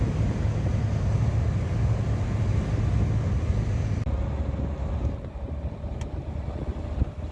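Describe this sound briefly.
Road and wind noise of a moving car heard from inside, a dense low rumble with air buffeting the microphone.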